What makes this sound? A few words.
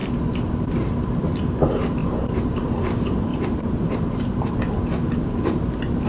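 eating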